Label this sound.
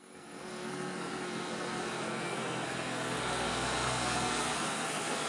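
road traffic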